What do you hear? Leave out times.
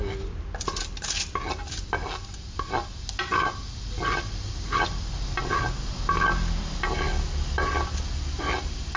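Chopped chillies and shallots scraped off a mortar plate into an aluminium saucepan.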